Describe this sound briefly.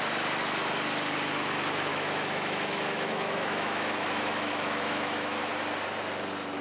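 Honda self-propelled walk-behind lawn mower's four-stroke engine running steadily while cutting grass.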